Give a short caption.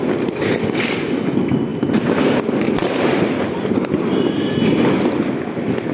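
Many firecrackers and fireworks bursting at once, a dense, continuous popping and crackling with no gaps.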